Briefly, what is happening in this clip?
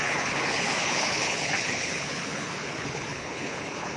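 Wet-street ambience on a rainy day.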